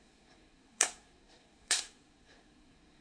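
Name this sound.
camera shutter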